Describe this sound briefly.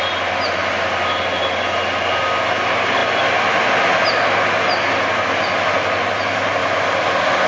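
EMD WDP 4B diesel-electric locomotive, a two-stroke EMD 710 engine, notching up and pulling a passenger train away from a halt.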